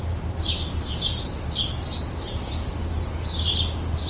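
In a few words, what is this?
canary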